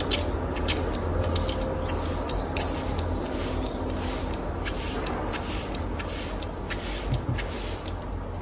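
Hand trigger spray bottle misting water onto potting soil: a quick run of short hissing squirts, about two or three a second.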